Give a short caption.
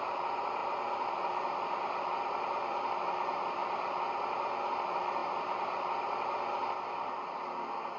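Digital (DCC) sound of a Class 68 diesel locomotive, a JMC sound file imitating its Caterpillar V16 engine and traction motors, played through a small EM1 speaker inside a model loco.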